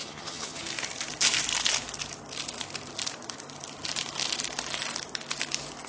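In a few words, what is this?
plastic bag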